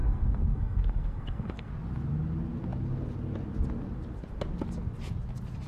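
Tennis rally: sharp pops of racket strings striking the ball and the ball bouncing on the hard court, one every half second to second, over a low steady background rumble.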